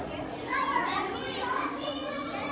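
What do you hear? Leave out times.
Children's high-pitched voices calling out over the steady chatter of a crowd.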